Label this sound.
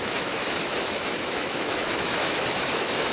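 wind noise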